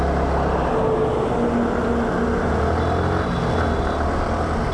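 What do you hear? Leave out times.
Yamaha R15 V3's single-cylinder engine pulling away from a standstill and accelerating steadily, its low note stepping as the gears change.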